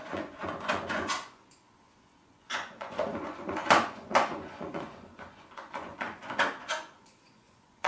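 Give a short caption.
Small screwdriver working the screws out of the thin metal RAM shielding of an all-in-one PC, with clicks, scrapes and light metal clatter. It comes in bursts, with several short pauses between them.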